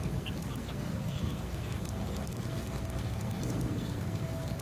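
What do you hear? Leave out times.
Muscovy ducklings peeping in many short, high chirps over the steady splash and trickle of water running from a garden hose into a puddle.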